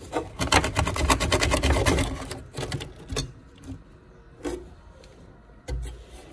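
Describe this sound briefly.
Hand scraping and rubbing on a hard surface.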